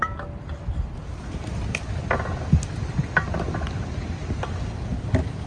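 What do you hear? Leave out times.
Pomegranate seeds being picked out of split fruit by hand and dropping onto a plate: scattered light ticks and taps, irregularly spaced, over a faint steady outdoor background.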